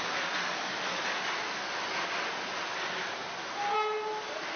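Century-old British-built narrow-gauge steam locomotive of the Darjeeling Himalayan Railway letting off a steady hiss of steam at the platform, with a short steady whistle blast about four seconds in.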